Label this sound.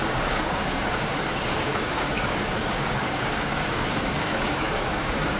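rain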